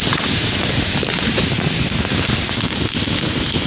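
Wood campfire crackling, with irregular sharp pops over a steady hiss.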